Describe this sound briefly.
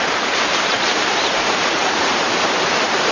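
Rushing water of a small waterfall cascading over rocks, a steady full hiss.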